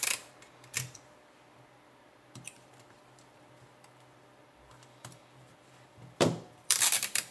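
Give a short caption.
Small plastic and metal clicks and taps from handling a smartphone and a small hand tool on a silicone repair mat.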